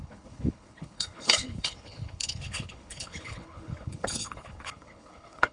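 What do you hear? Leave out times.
Metal serving skimmer and spoons clinking and scraping against ceramic plates and a metal platter as rice is served, with chickens clucking now and then.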